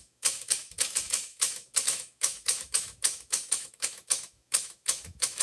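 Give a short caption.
Manual typewriter, a 1950 Royal Quiet Deluxe, typing at a steady clip.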